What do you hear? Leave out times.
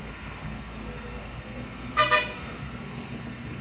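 A horn tooting.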